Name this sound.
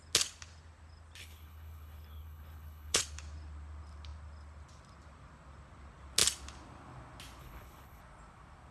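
pistol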